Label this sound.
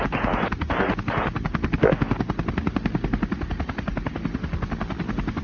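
radio static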